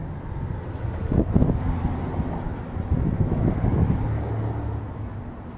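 Street traffic: a motor vehicle's engine and tyre noise swelling as it passes and then easing off, over a low rumble with some wind on the microphone.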